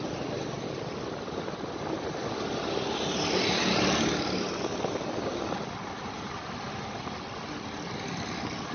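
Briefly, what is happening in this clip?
Riding on a motorcycle: a steady rush of engine, road and wind noise.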